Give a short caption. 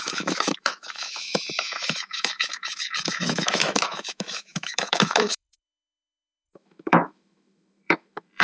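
Honey and soy sauce being stirred in a small bowl.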